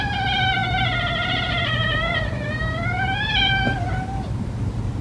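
Orange tabby cat giving one long, drawn-out yowl that wavers in pitch, sags and rises again, and stops about four seconds in.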